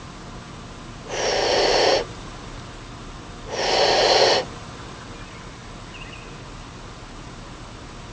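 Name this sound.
bear huff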